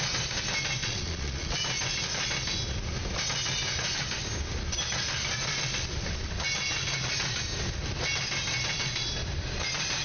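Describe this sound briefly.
Freight cars of a CSX train rolling past close by over a diamond crossing.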